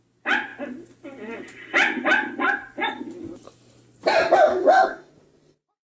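A dog barking in a series of short runs of barks, with a louder burst of barks near the end that stops abruptly.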